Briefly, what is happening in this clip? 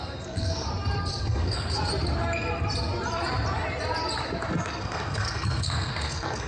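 Basketball bouncing on a gym's hardwood floor amid a crowd's chatter echoing in the hall.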